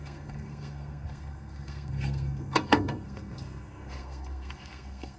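Porsche 944 hood being unlatched and lifted open: two sharp clacks close together a little past halfway, over a steady low hum.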